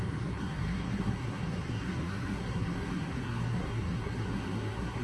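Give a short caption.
Goodman gas furnace running in the open cabinet, back in operation after the pressure-switch fault cleared.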